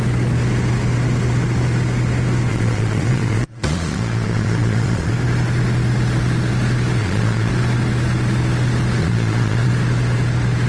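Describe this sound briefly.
Light aircraft's piston engine and propeller droning steadily inside the cabin, a loud, even drone with a deep hum.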